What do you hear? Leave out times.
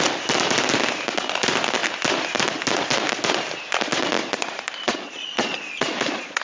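Aerial fireworks display: a rapid, continuous run of sharp bangs and crackles from bursting shells.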